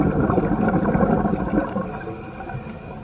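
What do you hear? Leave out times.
Scuba diver breathing through a regulator underwater.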